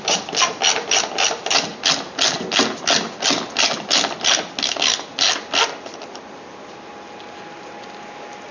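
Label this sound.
ratchet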